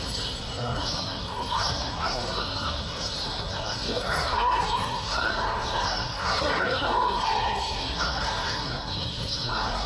Liegnitzer Str., Kreuzberg, Berlin - backyard ambience
sunday early evening ambience in a backyard, Berlin, Liegnitzer Str.
(tech: Sony PCM D50)